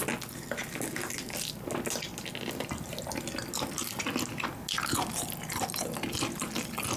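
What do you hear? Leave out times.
Close-miked chewing of smoked pork belly, with many quick sharp mouth clicks and smacks.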